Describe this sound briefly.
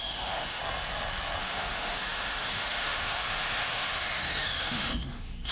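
Trumax 12-volt cordless drill-driver running steadily, driving a Phillips-head screw into a block of wood.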